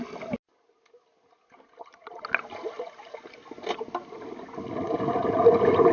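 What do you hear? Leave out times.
Underwater sound in a swimming pool, heard through a submerged camera.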